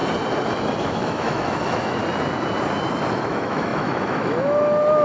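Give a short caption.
Zip-line trolley running along the steel cable with wind rushing past: a steady loud rush with a faint whine that rises slowly in pitch as the ride picks up speed.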